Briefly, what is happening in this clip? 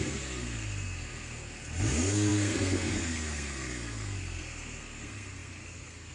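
Mini Cooper S R53's supercharged 1.6-litre four-cylinder heard from inside the car at speed: steady engine and road noise with one held engine note. After a short cut.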